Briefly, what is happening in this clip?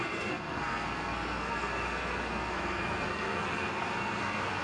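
DAF MB200 city bus under way, heard from inside the cabin: diesel engine and road noise.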